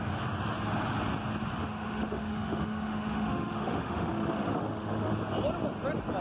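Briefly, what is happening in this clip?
Road traffic going by on a multi-lane road: a steady rush of passing cars, tyres and engines.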